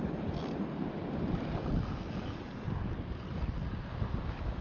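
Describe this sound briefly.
Wind buffeting the microphone over the wash of sea waves breaking against rocks.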